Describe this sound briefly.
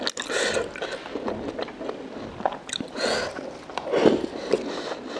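Close-miked mukbang eating: wet chewing of momo dumplings in soup, with slurping and a ceramic spoon scraping and clinking in the bowl.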